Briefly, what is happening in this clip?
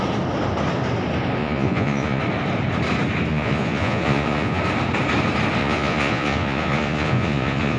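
A passenger train running at speed, heard from on board the coach: the steady rumble and clatter of wheels on the rails as it crosses a steel girder bridge, with a faint steady high whine over it.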